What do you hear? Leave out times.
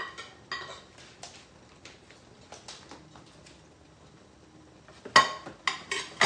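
Kitchenware and utensils clinking and clattering in scattered knocks and short runs.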